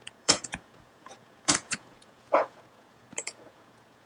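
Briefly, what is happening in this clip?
Clicks of a computer mouse and keyboard, a few at a time with quiet pauses between.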